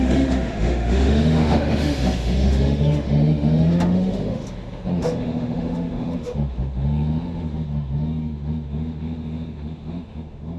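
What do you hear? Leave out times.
Semi-truck's diesel engine labouring under heavy load as the loaded rig pulls through mud, its pitch rising and falling with the throttle.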